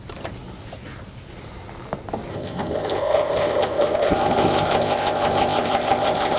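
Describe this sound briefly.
Juki sewing machine stitching.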